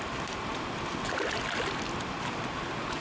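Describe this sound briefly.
Steady rush of flowing water, with a few short splashes and knocks as landing nets are worked through shallow, muddy pond water.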